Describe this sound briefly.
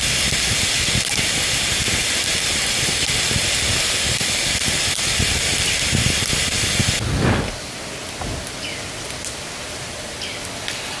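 Wood campfire burning under meat roasting on bamboo skewers: a steady hiss with sharp crackles and pops.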